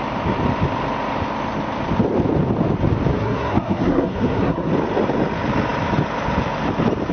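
Volvo crane truck's diesel engine running steadily to drive the truck-mounted crane's hydraulics, with a faint steady whine above the rumble.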